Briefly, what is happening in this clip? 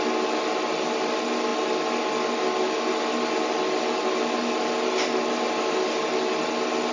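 Steady machine hum with several held tones over a soft hiss, unchanging throughout, with a couple of faint clicks.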